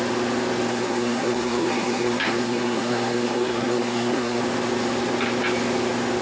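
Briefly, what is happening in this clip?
Steady low electrical hum.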